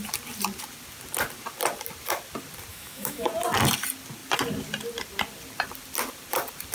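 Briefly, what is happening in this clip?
Pink slime being squeezed and kneaded by hand, giving irregular wet clicks and small pops.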